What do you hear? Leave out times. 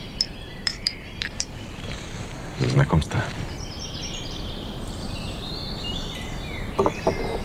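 Garden birds chirping steadily throughout.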